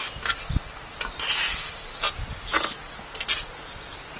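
Short hisses of a WD-40 aerosol can sprayed through its straw onto the underside of a miter saw's turntable, the longest about half a second, about one and a half seconds in. Scattered clicks and knocks of the can and saw being handled come between the hisses.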